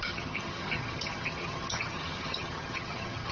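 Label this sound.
slurping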